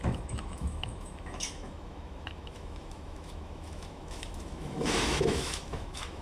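A large wood-grain-faced board being set against a vertical panel saw's frame: a few light knocks, then a short sliding rush ending in one sharp knock near the end.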